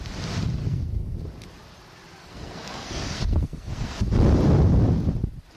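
Wind rushing over the microphone of a camera mounted on a slingshot ride capsule as it swings through the air. The rush is loud at first, drops to a lull about two seconds in, then builds again to its loudest near the end.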